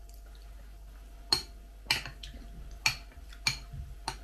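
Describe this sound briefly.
Metal spoon clinking against a glass bowl while stirring and scooping cereal flakes in milk.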